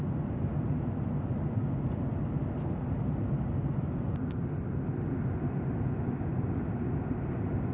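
Jet airliner in flight heard from inside the cabin: the steady, deep, even rush of engine and cabin noise.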